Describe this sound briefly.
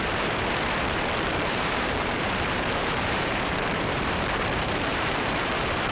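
Loud, steady rushing hiss picked up by the mini spy camera riding on an RC flying wing in flight, with no clear motor tone and no separate events.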